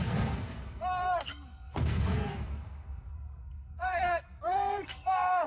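Mortar firing two rounds, one just after the start and another about two seconds later, each a sharp report with a long echoing tail. Between and after the shots the crew shouts short commands.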